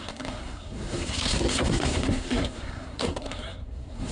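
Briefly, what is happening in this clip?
Tins and boxed gift sets being handled and tossed: a few sharp knocks and clatters with cardboard and packaging rustling between them.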